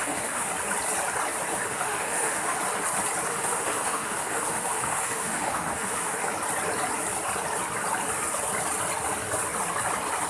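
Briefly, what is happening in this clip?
Small rocky stream splashing over low cascades between boulders: a steady rush and babble of running water.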